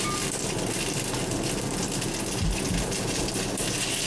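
Foaming brown butter sizzling and crackling in a black steel frying pan as Brussels sprout leaves are dropped in, the sizzle growing a little louder near the end. Two soft low thumps a little before three seconds in.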